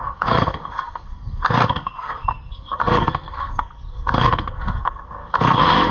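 Stihl chainsaw being pull-started on choke: the starter cord is yanked about five times, a short whirring burst with each pull, roughly one every second and a quarter, and the engine does not yet run. A cold start of a saw that has sat for months.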